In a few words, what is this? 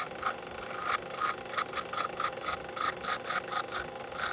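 wood lathe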